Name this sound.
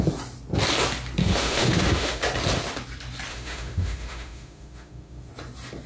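packaging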